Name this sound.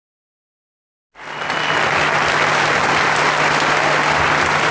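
applause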